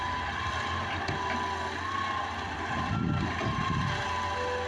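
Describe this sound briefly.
Hitachi tracked excavator running as it works, a steady engine hum with a high whine, broken by irregular low thumps.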